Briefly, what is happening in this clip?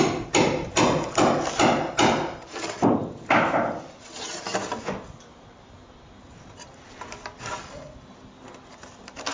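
Steel framing square with brass stair gauges being slid, set and knocked against an LVL stringer board while pencil lines are drawn along it.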